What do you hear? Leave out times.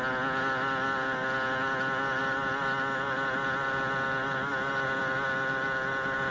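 700cc two-stroke boat engine running flat out, driving the boat at top speed: a loud, steady high engine note.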